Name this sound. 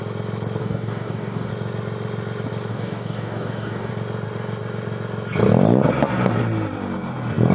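car exhaust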